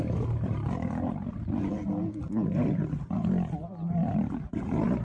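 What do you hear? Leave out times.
Big cats fighting, roaring almost without pause, with a few short breaks.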